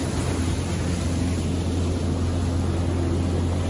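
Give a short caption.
Arvor motor boat's Mercruiser diesel engine running under way with a steady low drone.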